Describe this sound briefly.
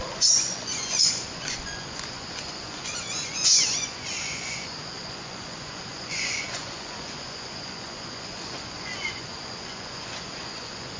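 Steady high-pitched insect chorus.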